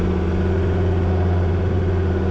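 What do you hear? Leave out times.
Four-wheel drive's engine running steadily with tyre and road noise as it drives a steep, rocky gravel track.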